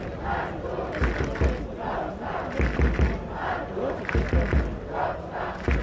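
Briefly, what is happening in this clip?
Speedway crowd chanting and shouting together.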